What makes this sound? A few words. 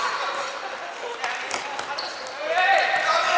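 futsal game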